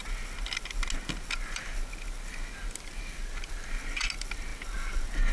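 A handful of faint, sharp clicks and taps of gear being handled on a wooden platform, two of them close together a little before the end, over a low rumble of wind on the microphone.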